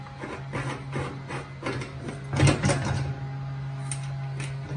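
Bolts being fitted by hand into a sheet-steel bandsaw table: scattered metal clicks and knocks, one louder knock about halfway through, over a steady low background hum.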